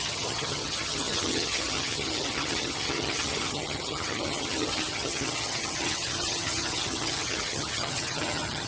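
Chicken pieces deep-frying in hot oil in a kadai: a steady sizzle, with a faint low hum underneath.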